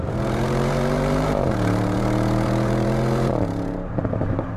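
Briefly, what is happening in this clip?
Audi RS6 Avant Performance's 4.0-litre twin-turbo V8 heard at the exhaust, accelerating: a couple of short rises in pitch.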